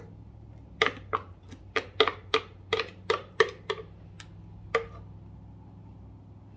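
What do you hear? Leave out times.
A spoon knocking against a mixing bowl while working through pie filling.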